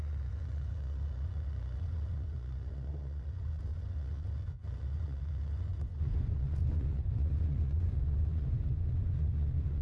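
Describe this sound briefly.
Steady low rumble of wind buffeting the microphone, mixed with the running noise of the moving camera vehicle pacing the cyclists.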